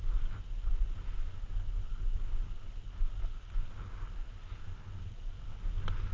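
Wind buffeting a body-mounted action camera's microphone: a steady low rumble that keeps rising and falling. There is one short sharp click about five and a half seconds in.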